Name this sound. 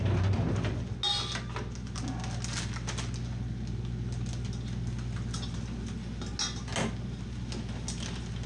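mixing bowl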